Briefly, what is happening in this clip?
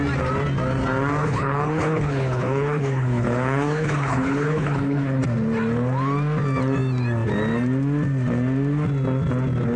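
A car being spun in tight doughnuts: its engine held at high revs.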